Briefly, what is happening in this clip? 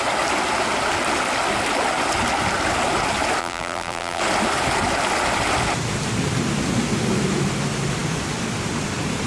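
Shallow rocky brook running fast over stones, a steady rush of water.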